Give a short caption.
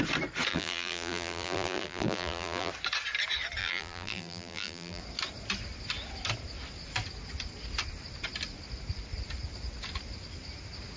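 Rustling and crinkling of a nylon gear sack being pulled from a car's boot.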